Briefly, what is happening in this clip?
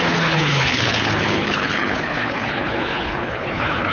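Supermarine Spitfire's Rolls-Royce Merlin V12 engine in flight. Its note drops in pitch several times as it passes by.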